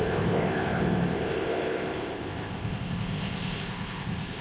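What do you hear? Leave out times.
East Midlands Railway diesel multiple unit pulling out close past the platform, its underfloor diesel engines running with a low steady drone.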